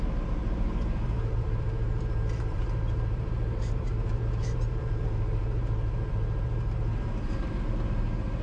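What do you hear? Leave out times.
Valtra N91 tractor's four-cylinder diesel engine running steadily under ploughing load, heard from inside the cab. Its note shifts a few times, with a few faint ticks and rattles over it.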